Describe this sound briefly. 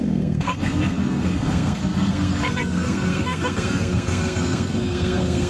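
Motorcycle engines running in thick traffic, with short vehicle horn toots a few times.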